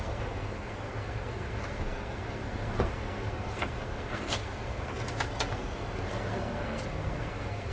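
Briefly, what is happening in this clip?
Isuzu NPS truck's diesel engine droning steadily, heard from inside the cab while it crawls along a narrow bush track, with a few short sharp clicks and knocks scattered through.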